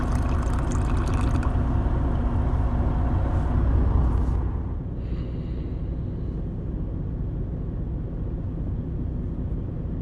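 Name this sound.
pouring liquid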